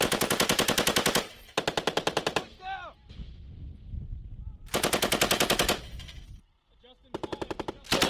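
Belt-fed machine gun firing several rapid automatic bursts of about one to two seconds each, with pauses of about a second or two between them.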